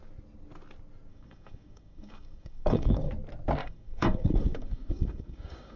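Footsteps and handling knocks, then a few loud thunks about three and four seconds in: a vehicle door being opened and shut as someone climbs into the cab.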